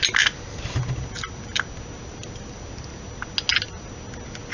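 Scattered light clicks and taps of small turntable-motor parts being handled and set down, with a sharper click near the end.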